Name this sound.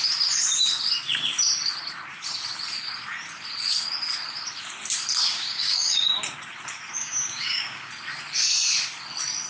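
animal calls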